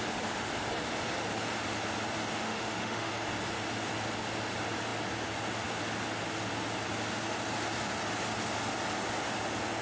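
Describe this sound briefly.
Steady wash of small surf breaking along a sandy beach, an even continuous roar of water without separate events.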